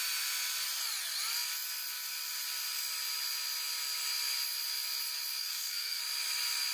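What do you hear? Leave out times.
A hand wire brush scrubs the rusted steel blade of a small masonry trowel with a rough scratching.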